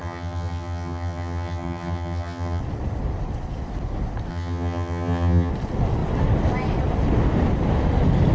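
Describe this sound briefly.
Wind buffeting the microphone of a camera on a moving bicycle.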